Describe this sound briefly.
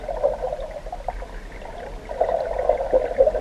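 Muffled underwater gurgling and bubbling picked up by a submerged camera.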